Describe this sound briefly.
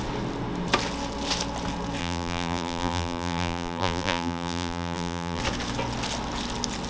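Kitchen work noise over a steady machine hum: scattered clicks, crackling and crunching from handling food and utensils.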